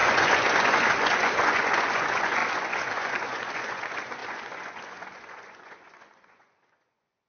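A congregation applauding, a dense steady clapping that fades away over the second half and dies out about a second before the end.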